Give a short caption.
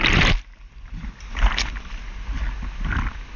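Floodwater whitewater rushing and splashing around a kayak as it runs a waterfall at high flow, heard close up at water level. The noise surges and drops out sharply a few times as the kayak is churned through the fall.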